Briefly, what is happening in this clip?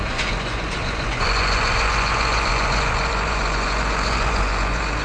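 Diesel engine of a John Deere four-wheel-drive tractor running steadily while hooked to a field cultivator.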